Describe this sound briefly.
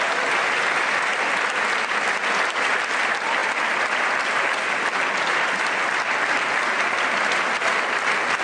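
Large theatre audience applauding steadily, many hands clapping at once.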